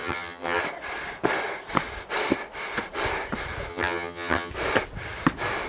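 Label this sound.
footsteps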